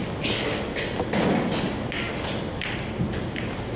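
A few soft taps and knocks in a large hall, with one heavier thud about one and a half seconds in.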